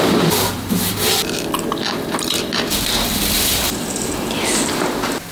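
Close-up rustling of a cloth being handled over a table, then crackling and small clicks of artificial Christmas tree branches being bent into shape, with one sharp click near the end.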